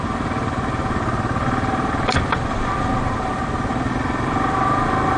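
A 2017 Yamaha Kodiak 700 ATV's single-cylinder engine running steadily and faintly as it rides a dirt trail. Two sharp knocks close together come about two seconds in.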